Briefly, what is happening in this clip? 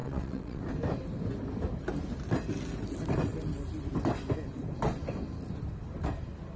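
Train coach's wheels and bogie running on the rails at close range: a steady rumble with repeated clacks as the wheels cross rail joints.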